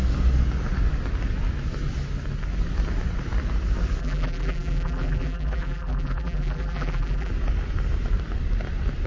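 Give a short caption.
Wind rumbling on the microphone over the hiss of traffic on a wet city street.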